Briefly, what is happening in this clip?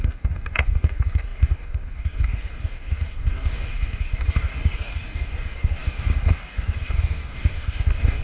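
Wind buffeting the action camera's microphone as a mountain bike rolls down a rocky dirt trail.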